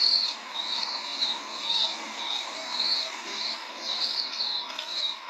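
Young bird peeping over and over, short high-pitched calls about two a second: hungry begging calls.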